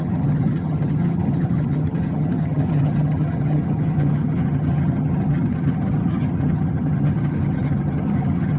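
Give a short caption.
Steady in-flight cabin noise of a Boeing 777 airliner: a loud, even, low drone of the jet engines and airflow, heard from a window seat inside the cabin.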